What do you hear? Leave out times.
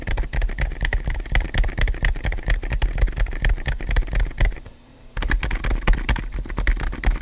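Fast typing on a GAS67 mechanical keyboard built to be quiet, with Gazzew Bobagum silent switches, PBT keycaps fitted with O-rings, and cork and IXPE-sheet dampening.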